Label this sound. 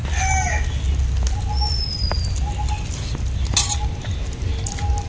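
chicken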